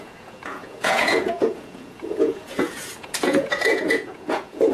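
Kitchen dishes and utensils clattering and clinking as they are handled on a countertop, in a string of separate knocks, the loudest about a second in and again near four seconds.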